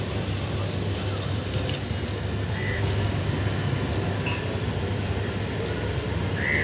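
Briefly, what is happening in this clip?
Outdoor ambience.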